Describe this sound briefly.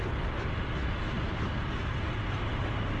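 Honda Super Cub C125's 125 cc single-cylinder engine and exhaust running under way, mixed with wind and road noise.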